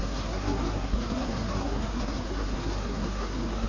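A Staedtler handwriting pen writing words on a sheet of paper: a faint, steady scratch of the pen tip moving across the page.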